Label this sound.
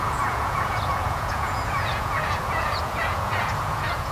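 wild turkey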